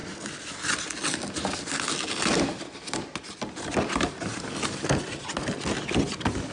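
A cardboard trading-card collector box being opened by hand: the seal torn, the lid and flaps lifted, with paper and plastic packaging rustling and crinkling. Scattered sharp clicks and taps of the card against the table and hands, the loudest about two and a half seconds in.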